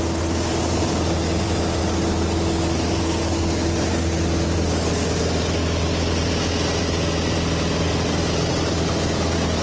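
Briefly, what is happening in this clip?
Single-engine light aircraft's engine and propeller droning steadily, heard from inside the cockpit in flight.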